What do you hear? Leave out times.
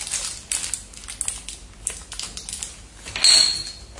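Plastic packaging being handled.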